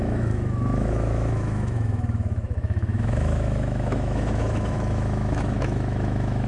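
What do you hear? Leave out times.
Yamaha Kodiak ATV's single-cylinder engine running under load while plowing snow, its pitch rising and falling several times as it speeds up, slows and reverses direction.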